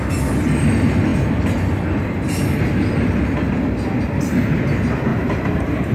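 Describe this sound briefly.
Double-stack intermodal container cars of a freight train rolling past close by: a loud, steady rumble of steel wheels on rail, broken by intermittent clacks and brief higher squeals from the wheels.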